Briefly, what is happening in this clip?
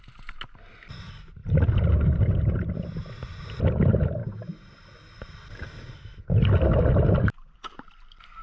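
Scuba diver's regulator heard underwater.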